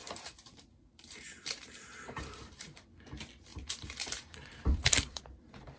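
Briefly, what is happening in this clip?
Irregular rustling, tapping and knocking of cardboard collection boxes and foil Pokémon booster packs being unpacked and set down on a desk, with a few louder knocks.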